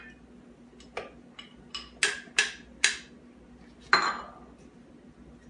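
Hard plastic clicking and knocking as a personal blender's plastic cup and a small plastic cup are handled and tapped together. There are about six separate sharp taps, the loudest about three and a half seconds in.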